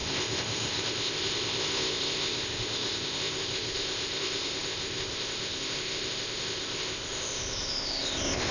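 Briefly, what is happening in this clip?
Leadwell V-20iT machining centre spindle whining.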